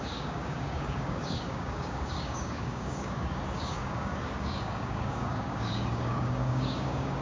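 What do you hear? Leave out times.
Small bird chirping.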